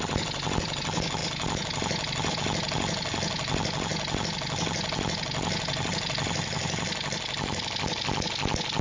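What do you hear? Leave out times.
Scale-model Associated Li'l Brother hit-and-miss gas engine running on battery spark ignition through a high-tension coil: a fast, even patter of firing strokes with the clatter of its small valve gear, its two flywheels spinning.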